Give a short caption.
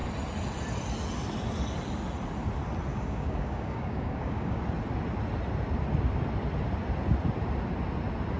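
Steady low outdoor rumble of distant road traffic, with no distinct nearby event.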